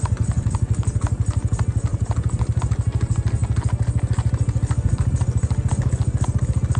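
An engine running steadily with a fast, even pulse, with scattered light clicks over it.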